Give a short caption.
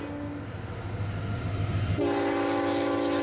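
CSX freight train's diesel locomotive blowing its multi-chime air horn as it approaches and passes, with a low engine rumble underneath.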